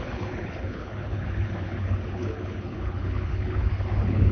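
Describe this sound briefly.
Diesel engine of heavy earthmoving machinery running steadily.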